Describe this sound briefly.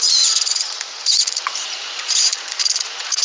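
Cordless drill driving machine screws through a steel frame.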